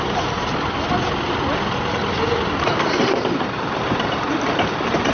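A steady vehicle noise runs throughout, with faint voices in the background and one sharp knock a little over three seconds in.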